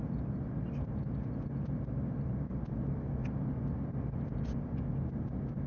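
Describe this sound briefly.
A steady low machine hum, with faint, scattered clicks of laptop keys being typed.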